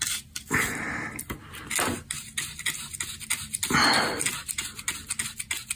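Two faint breaths, about half a second in and again about four seconds in, over small ticks and light scratches of a paintbrush working on cardboard.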